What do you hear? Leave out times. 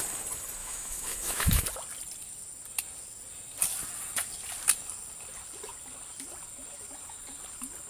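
Swamp-forest ambience with a steady high drone of insects and a few scattered clicks.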